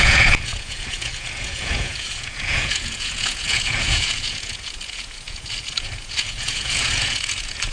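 Wind and movement noise from walking through snow, cut off abruptly about half a second in. Then a quiet stretch of faint rustling of a plastic bag being handled, with a few sharp crinkles or clicks near the end.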